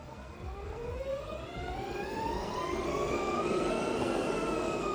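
Battery-powered Super Vac 724 aircraft brake cooling fan spinning up after being switched on: a rising whine with several overtones over rushing air, levelling off about four seconds in and easing slightly near the end.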